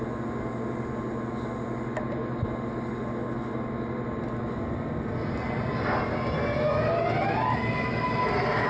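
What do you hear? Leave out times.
MTH R-142A O-gauge model subway train running.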